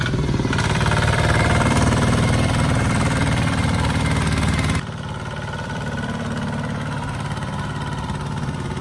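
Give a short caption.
Single-cylinder diesel engine of a two-wheel walking tractor running under load while hauling a trailer of rice sacks.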